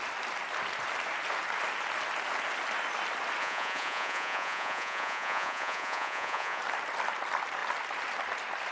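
Studio audience applauding: many hands clapping at an even, sustained level.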